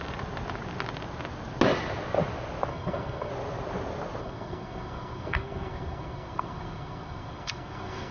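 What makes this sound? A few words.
fireworks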